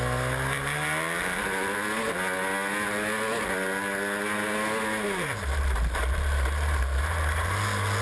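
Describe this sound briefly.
Supermoto motorcycle engine heard from on the bike, revving up and dropping back again and again as it accelerates out of corners and backs off into them.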